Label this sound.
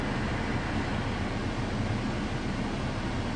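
car blower fan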